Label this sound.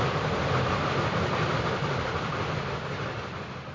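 steam locomotive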